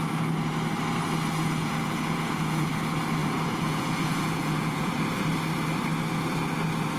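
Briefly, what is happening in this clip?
John Deere T560 Hillmaster combine harvester running steadily while cutting standing oats, its engine and threshing gear holding one even pitch.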